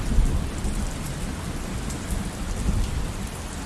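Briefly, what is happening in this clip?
Steady rain with rolling thunder.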